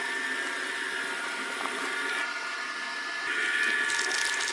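Electric twin-shaft shredder running with a steady whine while its cutters grind up the last fragments of a clear plastic cup. A louder burst of crackling comes near the end.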